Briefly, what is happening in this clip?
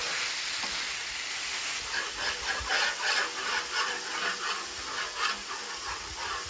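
Cubed marinated pork sizzling and frying on a hot flat-top griddle, with repeated scrapes and clicks of a metal spatula on the steel as the meat is turned and pushed across the cooktop.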